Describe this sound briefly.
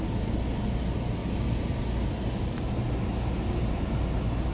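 Steady low rumble of a Mitsubishi Pajero's engine and its tyres on brick paving, heard from inside the cabin while driving.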